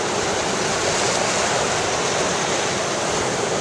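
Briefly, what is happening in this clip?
Ocean surf breaking and washing up a sandy beach: a steady rushing of waves and foam that swells gently now and then.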